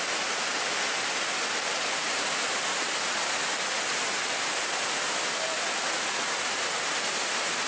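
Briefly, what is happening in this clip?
Large waterfall: heavy water pouring over rock ledges and churning at the base, a steady, even rush of noise with no breaks.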